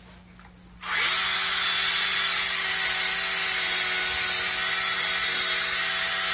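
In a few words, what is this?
chainsaw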